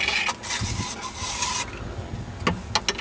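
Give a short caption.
A wooden stick scraping as it is pushed down into fireworks mortar tubes in a rack, one tube after another: about six or seven rasping strokes, with sharp knocks of wood against the tubes in between.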